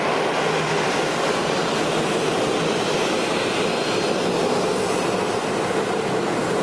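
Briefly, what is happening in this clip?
Boeing 737-800's CFM56 turbofan engines running at taxi power: a steady jet roar and hiss that grows louder as the airliner swings round to line up for takeoff.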